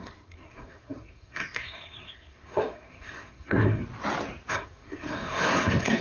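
Cast-iron Dutch oven set down with a sharp knock on a brick ledge about three and a half seconds in, then scraped and shifted on the brick, with small knocks and rustles of handling before it.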